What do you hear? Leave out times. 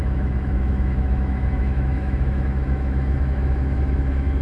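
Car driving at steady speed, heard from inside the cabin: a steady low engine and road rumble with a faint engine hum.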